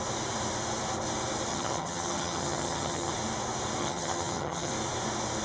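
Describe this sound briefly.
Gravity-feed spray gun hissing as compressed air atomizes a tinted finish onto a guitar body.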